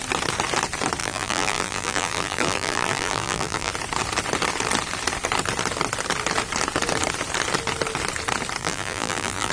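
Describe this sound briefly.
Steady patter of rain falling on a pond and the wet ground, a dense even ticking of drops.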